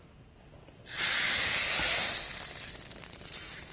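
Tadka of hot oil and fried panch phoron seeds poured into a pot of lentil dal. A sudden loud sizzle starts about a second in and dies away over the next second or so.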